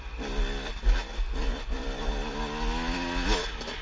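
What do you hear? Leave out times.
Kawasaki dirt bike engine on the trail, its pitch rising under throttle and dropping again over and over as the rider accelerates and shifts, heard from a helmet-mounted camera with a heavy low wind rumble.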